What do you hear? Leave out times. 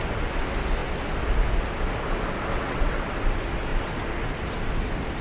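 Outdoor background noise.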